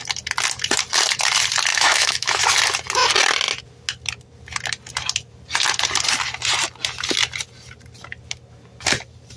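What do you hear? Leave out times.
A cardboard carton of individually wrapped granola bars handled by gloved hands: irregular bursts of rustling wrapper plastic and scraping cardboard.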